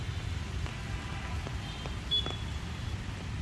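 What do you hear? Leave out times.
Steady low rumble of city street traffic, mostly motorbikes and cars on wet roads, with several short horn toots scattered through it.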